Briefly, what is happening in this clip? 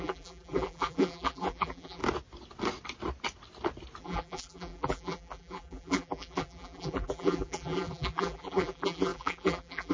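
Close-up chewing of soaked chalk chunks, with a metal spoon scraping the ceramic bowl; a dense run of wet clicks and crunches.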